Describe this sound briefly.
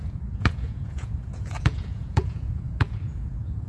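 A basketball bouncing on an asphalt court: a string of sharp, irregularly spaced thuds as it is dribbled before free throws and bounces back after the shots, over a steady low rumble.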